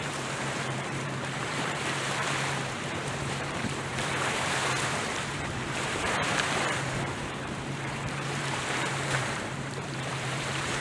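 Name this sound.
waves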